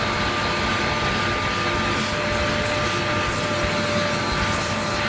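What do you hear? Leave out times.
Caramba 7.0 wet-dry vacuum running steadily with a constant motor whine, its nozzle drawn over a carpeted car floor mat in dry vacuuming.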